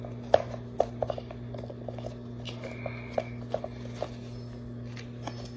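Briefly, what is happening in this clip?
Small irregular scrapes, clicks and taps of sculpting tools and fingers working soft Sculpey polymer clay, over a steady low hum.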